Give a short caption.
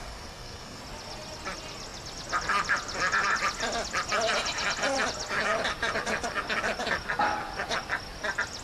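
A flock of Swedish Blue and Chocolate Indian Runner ducks quacking and chattering in faint, rapid bursts.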